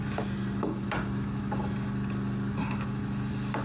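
A handful of short, sharp clicks and knocks of blue PEX water pipe, its black crimp ring and a push-in fitting being handled. The loudest click comes just under a second in, over a steady low hum.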